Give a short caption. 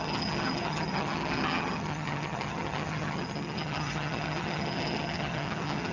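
Excavator-mounted Xcentric Ripper JGXR40, an eccentric-shaft vibrating ripper, hammering into limestone with a rapid, continuous rattle, over the excavator's engine running under load.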